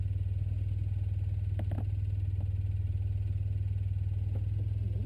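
Engine of a stationary vehicle idling steadily, a constant low hum with an even pulse, heard close up from the hood.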